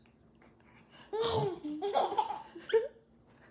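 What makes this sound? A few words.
baby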